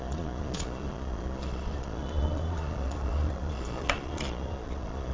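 Low steady hum with a few faint sharp clicks and taps, small tools and a phone board being handled on a repair bench.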